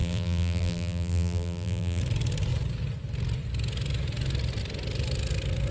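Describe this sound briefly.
Box-stock racing minibikes' small engines running together as they race around a tight dirt track, making a steady mechanical drone.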